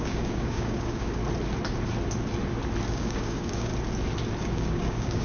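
Fish searing in butter in a pan, a faint steady sizzle, with a few soft taps of a chef's knife slicing herbs on a wooden cutting board.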